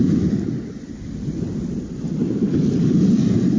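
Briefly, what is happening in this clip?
Sea surf breaking and washing up a pebble shore, with wind rumbling on the microphone.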